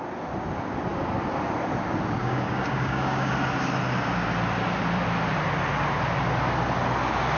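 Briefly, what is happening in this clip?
Road traffic.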